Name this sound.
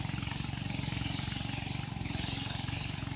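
outboard motor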